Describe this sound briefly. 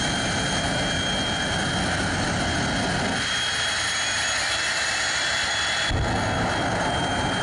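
Jet dragster's turbine engine running with a steady high whine.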